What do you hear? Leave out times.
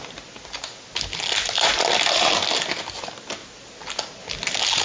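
Foil trading-card pack wrappers being torn open and crinkled by hand, one pack after another.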